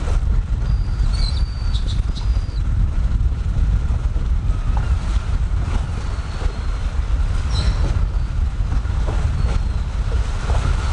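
Wind buffeting the microphone in a steady low rumble, with choppy salt water around a wading angler. At the very end a cast net slaps down onto the water with a splash.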